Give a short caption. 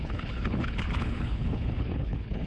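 A mountain bike riding down a dirt trail: wind buffeting the microphone over a steady rumble of tyres on the ground, with the bike rattling in many quick knocks.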